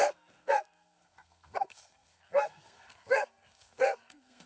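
A dog barking loudly: seven short, sharp barks spaced about two-thirds of a second apart, the third one weaker.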